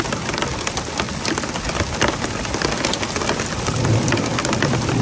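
Heavy rain mixed with hail coming down on a flooded street: a steady hiss of rain on water and pavement, with many sharp ticks of drops and hailstones striking.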